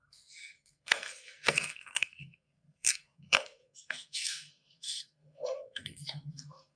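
Handling of a plastic squeeze tube of acrylic paint: several sharp clicks and short crinkling rustles as the tube is capped and set back into a clear plastic stand.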